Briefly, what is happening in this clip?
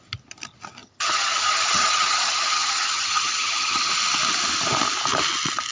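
Small mustard seeds pouring from a plastic seed packet into a woven polypropylene sack.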